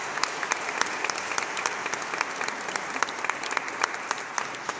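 A small group of people clapping their hands in applause. The clapping thins out and dies away near the end.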